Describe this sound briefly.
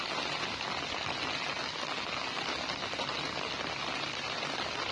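Steady light rain pattering on grass and the ditch water, an even hiss made of many small drops.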